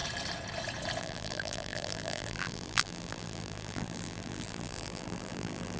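Strong wind blowing in steady gusts, a loud low rushing rumble. A single sharp click about three seconds in.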